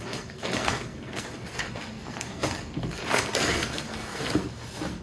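Amazon mailer bag rustling and crinkling in irregular bursts as it is opened and handled.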